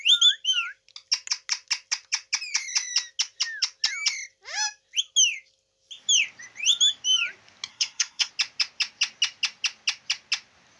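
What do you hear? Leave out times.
Indian ringneck parakeet whistling and chirping: fast trills of rapidly repeated notes.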